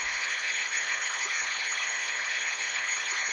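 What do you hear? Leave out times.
DCC sound decoder in an N gauge Dapol Class 56 model, playing a Class 56 diesel engine running through two small speakers. The engine sound is steady.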